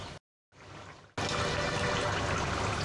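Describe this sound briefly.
Battered potato slices deep-frying in hot oil: steady sizzling and bubbling with scattered crackles.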